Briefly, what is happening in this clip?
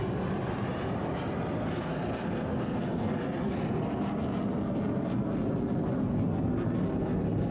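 Sukhoi Flanker-type twin-engine jet fighter flying a display.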